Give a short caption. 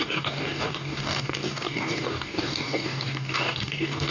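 Close-miked eating sounds: irregular crunchy bites and chewing of fried chicken fingers and crinkle-cut fries.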